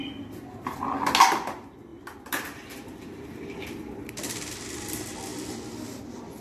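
A marble dropping and rattling down through the tubes and plastic bottle of a homemade chain-reaction machine, loudest about a second in, then a sharp click. After that comes a quieter, steady rattle as it rolls along a toy track and knocks over a row of standing playing cards.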